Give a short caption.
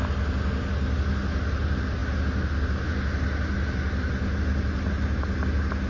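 A steady low mechanical rumble with a constant hum, unchanging throughout.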